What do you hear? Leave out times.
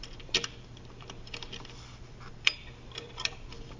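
Small metal hardware clicking and clinking as it is handled and fitted by hand: a wing nut, a metal ring and clips going onto a metal frame, with a few louder rustling stretches and a faint steady hum underneath.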